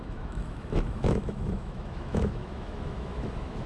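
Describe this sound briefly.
City street noise: a steady low rumble.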